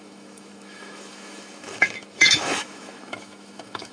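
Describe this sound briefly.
Small clicks and knocks of hands handling wires and parts inside a 3D-printed plastic lamp base.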